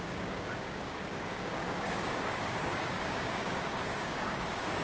Small pier, Sound of the waves
Zoom H2n MS +XY
Taitung County, Taiwan